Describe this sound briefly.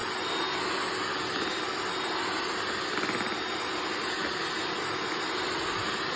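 Kenwood electric hand mixer running steadily, its wire beaters whipping a thick cream mixture in a plastic bowl, with a steady motor whine.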